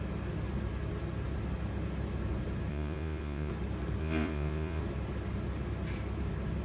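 Steady low background hum, with one sharp click about four seconds in.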